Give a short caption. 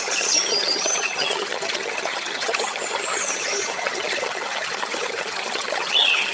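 A small stream trickling steadily over rocks, with birds chirping in short runs of quick notes now and then.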